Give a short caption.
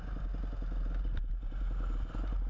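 Yamaha 250 dirt bike engine revving up and down under the rider on a sandy track.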